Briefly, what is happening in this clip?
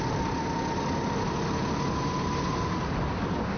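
Go-kart engine heard onboard at racing speed, its pitch rising and falling as the throttle opens on the straights and eases into the corners.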